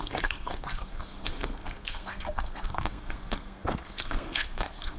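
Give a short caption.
Close-miked eating of chocolate-coated Magnum mini ice cream bars: sharp crackling bites through the hard shell and chewing.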